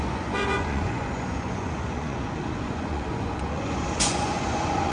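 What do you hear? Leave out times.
City transit buses running and pulling away, engines running steadily.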